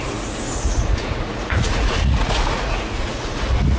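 Soft rustling and handling of the kite's leading-edge fabric and bladder as the bladder end is slid in, with a faint click and a couple of low dull thumps.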